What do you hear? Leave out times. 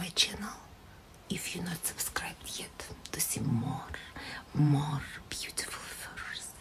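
A woman whispering close to the microphone, in short phrases with pauses.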